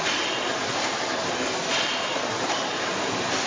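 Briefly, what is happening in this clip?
Stationary mill engines running: a steady mechanical clatter.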